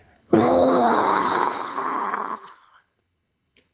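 A low, drawn-out growling groan from a voice, with no words, lasting about two seconds and fading out near the end, followed by a faint click.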